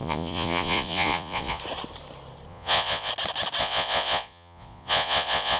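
Footsteps crunching through dry leaves, then two bursts of full-auto fire from an airsoft electric rifle, each about a second and a half long, with a short pause between.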